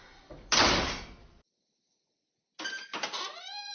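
A door banging shut about a second in, a short loud noise that dies away quickly; then the sound cuts out entirely. Near the end a drawn-out voice rises and falls.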